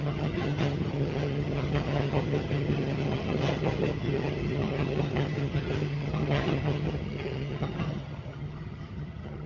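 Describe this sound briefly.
Freight train hopper wagons rolling past, wheels clicking and clattering over the rail joints in a steady rumble.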